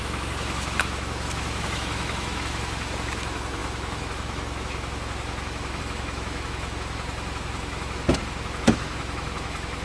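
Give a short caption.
Car running, heard from inside the cabin: a steady low rumble with a few sharp knocks and clicks.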